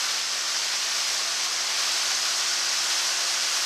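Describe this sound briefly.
Fishing boat's outboard motor running under way.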